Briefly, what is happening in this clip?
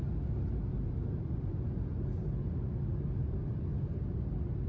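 Cabin noise of a Boeing 737-800 on its landing rollout.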